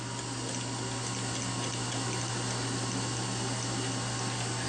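A steady low hum, with a few faint light clicks of hands handling the A/C hose fitting at the compressor.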